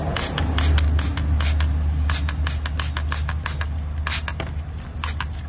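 Trigger spray bottle of diluted Simple Green degreaser squeezed again and again onto a motorcycle's rear brake caliper bracket, short spritzes of a couple to three a second. The spray is wetting the parts to loosen the brake grit.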